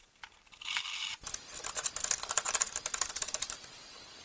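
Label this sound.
filler spreader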